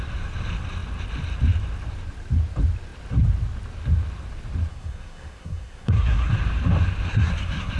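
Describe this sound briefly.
Strong wind buffeting the microphone in irregular gusts, over a steady hiss of wind and choppy water.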